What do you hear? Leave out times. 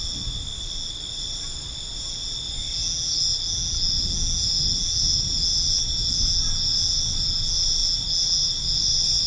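A steady chorus of crickets trilling, with several high pitches sounding together without a break. A faint low rumble lies underneath.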